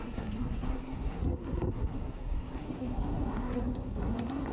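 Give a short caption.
Mountain bike riding a dirt trail: tyre noise with many sharp rattles and knocks from the bike over rough ground, plus a steady low hum.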